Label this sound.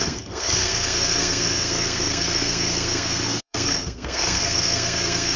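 sewing machine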